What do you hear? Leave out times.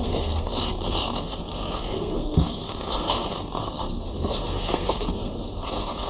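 Satin gift ribbon rustling as hands fold, loop and pull it into a bow, in soft, irregular swishes that come and go.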